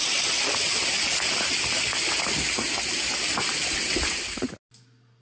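Water trickling and dripping at a flooded tunnel mouth: a steady hiss with scattered small drips. It cuts off suddenly about a second before the end, leaving near silence with a faint low hum.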